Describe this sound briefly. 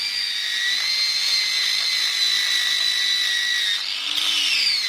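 A hand saw cuts through a round wooden handle in quick, even strokes. It stops, and after a pause with a few knocks an angle grinder with a sanding disc starts, whining steadily while it sands the wooden handle.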